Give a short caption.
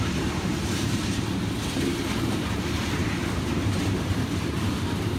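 Loaded CSX coal hopper cars rolling past at close range: a steady heavy rumble of steel wheels on rail.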